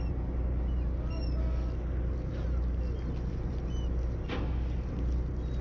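Sportfishing boat's engine running with a steady low hum, with short, high, falling chirps scattered over it and a single sharp click about halfway through.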